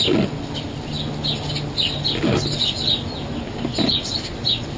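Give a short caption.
Small birds chirping.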